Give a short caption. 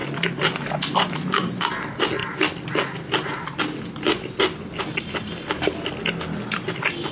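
A person eating close to the microphone: steady chewing with many small mouth clicks and smacks.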